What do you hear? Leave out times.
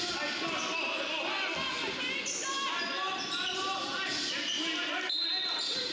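A basketball game in a gym: the ball dribbling on the hardwood court, sneakers squeaking sharply a few times, and players and spectators calling out indistinctly, all echoing in the hall.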